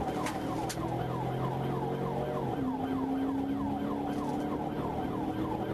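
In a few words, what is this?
police siren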